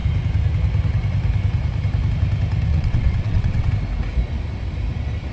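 Steady low rumble of a freight train's ethanol tank cars rolling past, mixed with the idling of nearby motorcycles.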